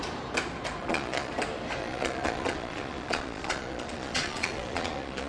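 Irregular sharp clacks and knocks, about three a second, over a steady background hiss.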